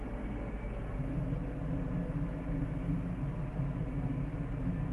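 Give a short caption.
Massey Ferguson 4707 tractor's diesel engine running steadily while pulling a back blade through sandy road dirt.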